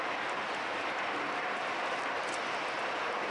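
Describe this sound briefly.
Boeing 737 jet engines on landing: a steady rush of engine noise as the airliner flares and touches down on the wet runway, with a couple of faint clicks.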